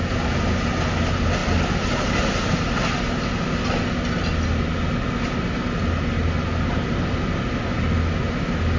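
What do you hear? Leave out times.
Heavy excavator's diesel engine running steadily with a deep hum, with a few knocks and clatters from the machine at work.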